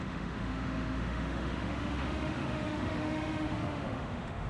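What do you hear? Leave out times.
Loaded Kenworth dump trucks with pup trailers pulling away, diesel engines running loud with the engine pitch rising as they accelerate.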